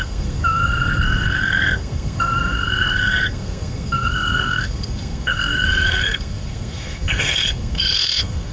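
Barn owls calling in the nest box: a string of about five buzzy, slightly rising calls, roughly one a second, then two short harsh hissing screeches near the end.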